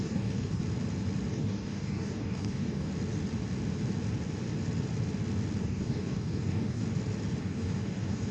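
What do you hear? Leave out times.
Steady cabin noise of a jet airliner in flight, a low, even rushing drone heard from a passenger seat.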